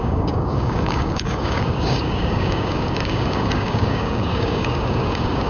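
Steady low wind rumble on the microphone, with a few faint ticks from a baitcasting reel being cranked slowly, and one sharp click about a second in.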